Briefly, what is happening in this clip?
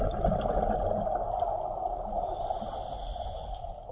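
Underwater sound of scuba divers breathing through regulators.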